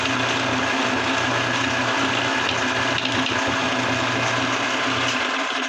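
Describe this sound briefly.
Electric meat grinder running steadily as it grinds hard mango candy.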